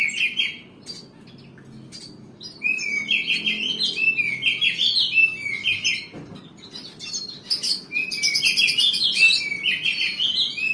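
Caged Oriental magpie-robin (kacer), a pied 'blorok' mutation, singing in runs of quick repeated chirping notes, pausing for a second or two about a second in. A faint low hum lies underneath.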